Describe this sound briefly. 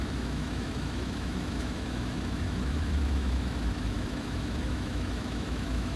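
Engines of a car and a truck idling with a steady low hum.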